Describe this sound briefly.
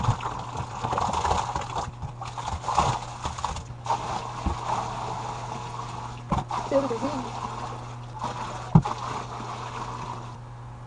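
Water poured from a plastic bucket into a glass aquarium, splashing and gurgling unevenly, with a few knocks of the bucket, over a steady low hum.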